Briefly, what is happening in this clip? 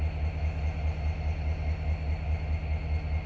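GEC-Alsthom class 6FE electric locomotive standing with its machinery running: a steady low hum with a fast pulsing throb and a faint high whine. Four short hisses of released air break through.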